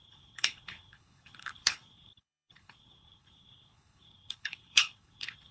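Rubber bands being stretched and hooked onto a wooden rubber band gun, with sharp snaps and clicks of band and wood, a few about a second in and another cluster near the end. Under them runs a faint high tone that keeps breaking off and starting again.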